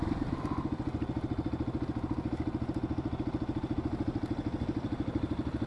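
Yamaha XT250's single-cylinder four-stroke engine coming off the throttle as the bike rolls to a stop, then idling with an even beat of about a dozen pulses a second.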